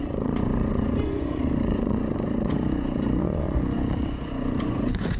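Dirt bike engine running under load, its revs rising and falling again and again, with frequent sharp knocks and clatter as the bike jolts over the rough trail.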